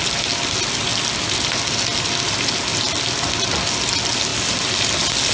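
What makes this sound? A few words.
frying onions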